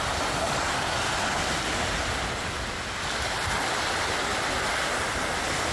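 Steady rushing noise of wind and sea surf, even throughout with no distinct events.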